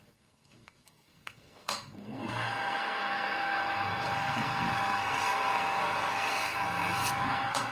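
A bench polishing motor with a 120-grit non-woven abrasive disc is switched on with a click and spins up to a steady whine of several pitches. A second sharp click comes near the end.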